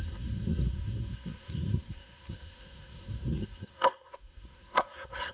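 A large broad-bladed knife chopping a raw chicken on a wooden cutting board: two sharp chops about a second apart, each with a brief ringing, followed by a few lighter taps. A low rumble comes before the chops.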